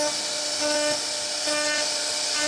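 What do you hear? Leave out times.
CNC router spindle carving wood: a steady whine that drops out and resumes in short stretches as the bit moves through the pattern, over a constant hiss from the cutter.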